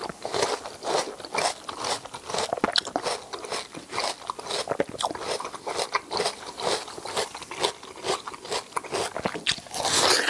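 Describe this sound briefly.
Close-miked biting and chewing of juicy watermelon flesh eaten straight from a half yellow-rinded watermelon, a steady run of wet, crunchy bites.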